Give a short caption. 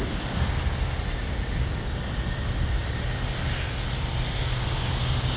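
Boeing 787-9's twin jet engines at takeoff thrust during the takeoff roll: a steady low rumble that builds slightly.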